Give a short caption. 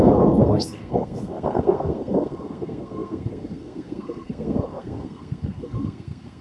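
Wind buffeting a phone's microphone outdoors: uneven low rumbling throughout.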